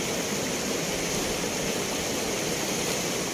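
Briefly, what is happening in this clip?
Floodwater rushing steadily, an even, unbroken noise.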